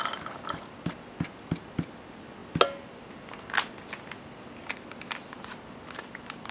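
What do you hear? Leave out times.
Food-prep handling around a large stainless steel mixing bowl: scattered clicks and knocks as chopped vegetables, mayonnaise and seeds are tipped in.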